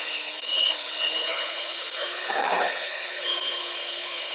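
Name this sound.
hand mixer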